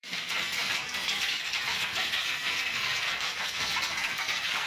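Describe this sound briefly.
Hailstorm: hail and heavy rain pelting wet paved ground, a dense, steady patter of countless small impacts.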